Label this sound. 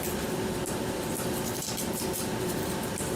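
candy wrapper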